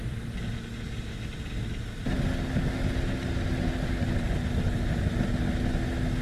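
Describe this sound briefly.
Sea-Doo jet ski engine running under way, a steady drone over the rush of wind and spray.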